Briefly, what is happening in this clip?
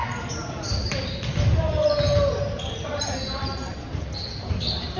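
Indoor volleyball rally in a reverberant gymnasium: the ball is struck repeatedly with echoing knocks, and players call out over background chatter.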